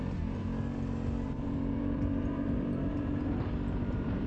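CF Moto 520L ATV's single-cylinder engine running under way. Its pitch bends at first, holds steady for a few seconds, then drops slightly near the end.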